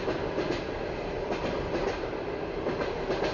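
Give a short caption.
Wheels of a passenger railway carriage clattering over the rail joints at running speed, heard from inside a platzkart sleeping car. It is a steady rumble with frequent sharp clicks.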